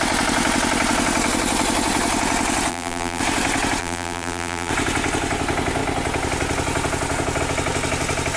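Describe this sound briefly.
Two-wheel power tiller's single-cylinder diesel engine running steadily at low speed.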